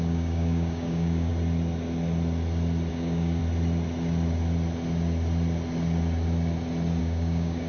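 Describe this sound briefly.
Antonov An-24's twin turboprop engines and propellers heard from inside the cockpit in cruise.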